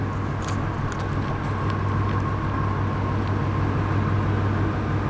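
Ford Mustang's engine running steadily, a constant low hum with no revving.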